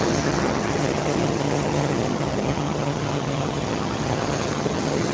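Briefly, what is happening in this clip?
Ocean surf breaking and washing up a sandy beach.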